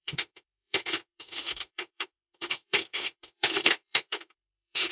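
Ratchet wrench clicking in short, irregular strokes as nuts are tightened on bolts, fastening a portable table saw to its stand.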